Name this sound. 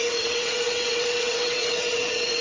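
handheld vacuum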